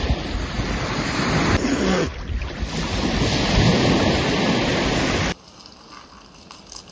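Wind buffeting the microphone over small waves washing onto a sandy shore, cutting off abruptly about five and a half seconds in to near silence.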